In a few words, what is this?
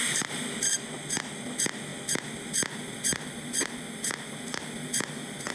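welding arc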